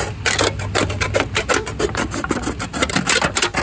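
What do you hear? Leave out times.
Wiss A11 tin shears snipping through a thin aluminium beer can.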